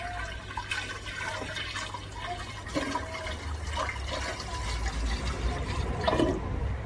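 Water poured from a plastic watering can into a tall glass vase, splashing as the vase fills. The pouring stops about six and a half seconds in.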